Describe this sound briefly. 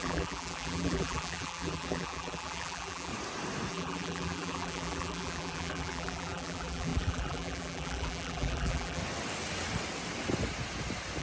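Heavy rain falling steadily on a lawn, patio and pool cover during a thunderstorm, with a continuous hiss.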